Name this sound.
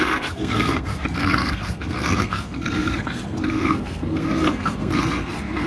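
dog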